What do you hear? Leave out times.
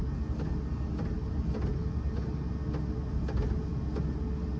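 Excavator's diesel engine running under load, with its hydraulics working: a dense, steady low rumble with scattered sharp clicks and knocks as the grapple works at a tree stump.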